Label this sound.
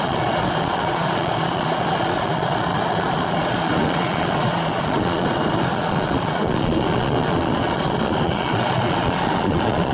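jet engine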